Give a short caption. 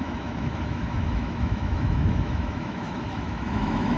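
Mack LEU garbage truck idling, with trash cans knocking and banging as they are emptied by hand into its Curotto-Can hopper.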